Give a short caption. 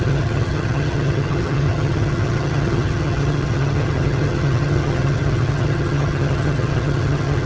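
Robin DR400 light aircraft's piston engine and propeller running steadily in level flight, heard from inside the cockpit: an unchanging loud drone with a constant low hum.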